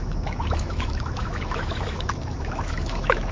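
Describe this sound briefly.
Kayak paddling: the paddle blades dip and pull through the water in repeated splashes, with water trickling and dripping, over a steady low rumble.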